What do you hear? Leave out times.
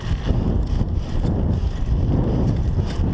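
Scott Scale 960 hardtail mountain bike riding a dirt singletrack: steady low rumble of tyres on the trail, with frequent rattles and knocks from the bike over bumps, and wind buffeting the microphone.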